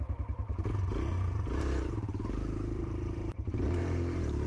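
Kawasaki KLX 140R dirt bike's single-cylinder four-stroke engine, just started, idling in quick uneven pulses, then revving up as the bike pulls away. The revs cut out for a moment about three and a half seconds in, then pick up and rise again.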